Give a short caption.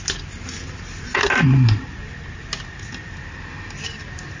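Small handling noises of a camera and screen-protector packaging on a tabletop: two sharp clicks.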